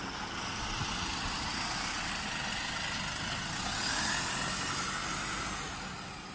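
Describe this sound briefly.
Steady low rumble of a motor vehicle engine running.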